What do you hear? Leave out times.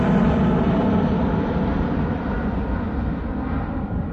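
British Airways Airbus A319 jet airliner passing low overhead.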